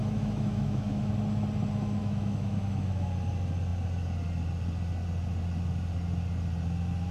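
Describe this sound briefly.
Caterpillar D6R XL crawler bulldozer's diesel engine running steadily as the dozer works through loose soil.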